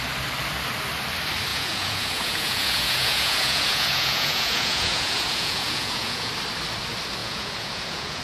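Ornamental plaza fountain's water jets splashing steadily into the basin, growing louder in the middle as they are passed up close.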